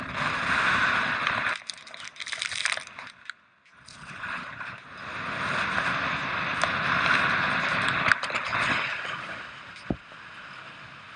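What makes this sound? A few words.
wind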